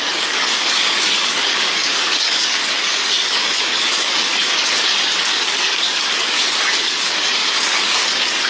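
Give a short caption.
Light rain falling steadily on a wet street: an even hiss of many drops, with a few single drop ticks standing out now and then.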